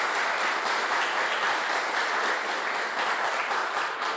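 Audience applauding: dense, steady clapping that fades away near the end.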